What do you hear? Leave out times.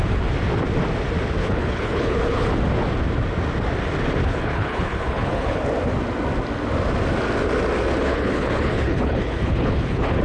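Steady wind noise buffeting the microphone of a camera on a moving motorcycle, with low road and vehicle rumble beneath and gusts rising and falling.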